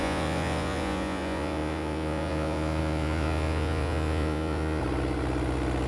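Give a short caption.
Hindustan 60 tractor's diesel engine running steadily.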